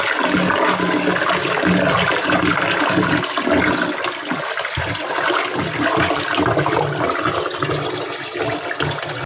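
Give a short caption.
Water from a kitchen tap running into a pot of rice in a steel sink, with a hand swishing the grains to wash them.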